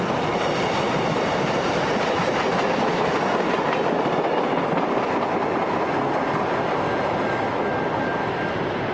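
Wheels of an unpowered Alstom X'trapolis electric train and its trailing van rolling along the rails as the tail of the train passes and draws away. The higher part of the noise drops off about halfway through.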